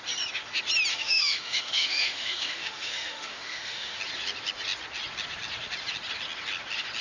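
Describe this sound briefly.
A flock of gulls calling over a river.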